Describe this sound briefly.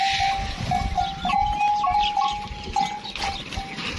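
A herd of dromedary camels crowding at a water trough.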